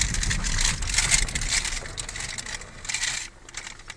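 Handling noise: a phone's microphone rubbing and scraping against skin and clothing as it is held close to the body, crackling densely for about three and a half seconds and then thinning out. A low rumble underneath fades out about halfway through.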